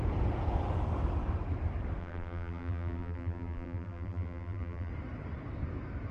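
Steady distant engine rumble outdoors, swelling for a second or so near the start and then settling.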